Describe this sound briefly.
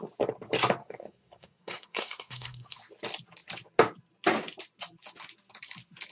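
Crinkling and tearing of plastic and foil trading-card pack wrappers being handled and ripped open.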